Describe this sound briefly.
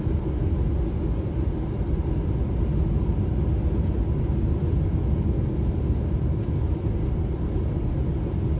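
Semi-trailer truck driving on a country road, heard from inside the cab: a steady low engine and road rumble.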